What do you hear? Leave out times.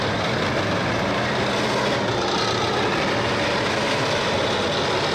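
Tanks' engines running and their tracks rolling on the asphalt street: a loud, steady mechanical din.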